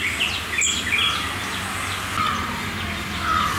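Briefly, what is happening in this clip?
Birds chirping and calling outdoors: many short chirps, with a few sharp, high calls standing out over a steady low background hum.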